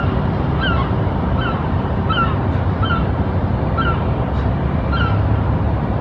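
A bird giving short, honk-like calls over and over, about one every three-quarters of a second, over the steady low rumble of a train in the distance.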